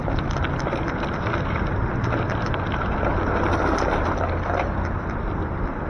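Steady wind and road rumble from riding an e-bike, with a few light rattles.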